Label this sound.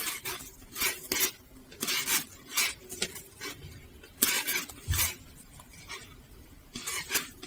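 knitting needles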